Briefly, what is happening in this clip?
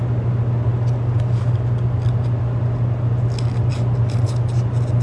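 Scissors snipping through a self-adhesive craft foam sheet in a few scattered clusters of small cuts, over a steady low hum.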